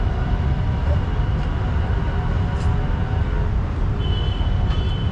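Steady, loud road-traffic rumble from busy city traffic, with a brief high tone about four seconds in.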